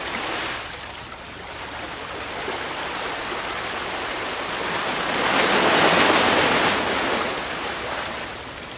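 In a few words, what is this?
ocean waves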